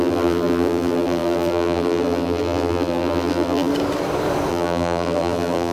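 Ski chairlift running: a steady mechanical hum with several held tones over an even rushing noise.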